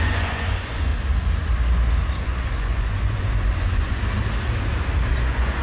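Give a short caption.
City street traffic noise.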